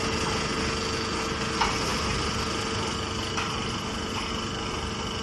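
Straw-processing machinery, a conveyor feeding a drum machine, running steadily: an even mechanical hum with a held low tone and a faint high whine, and a couple of light clicks.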